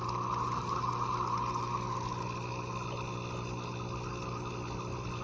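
Goldfish tank's water filter running: a steady trickle of water over a low steady hum.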